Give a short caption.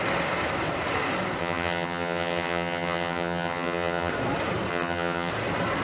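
Rocky Mountain Construction roller coaster train running along its steel track, giving a steady, unbroken noise.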